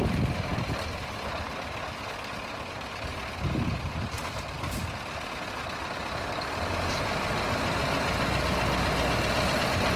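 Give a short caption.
Scania R560 truck's V8 diesel engine running, mostly at a steady idle.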